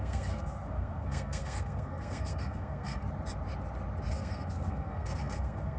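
Black felt-tip marker writing on paper: quick, irregular scratchy strokes of the tip across the sheet, over a steady low hum.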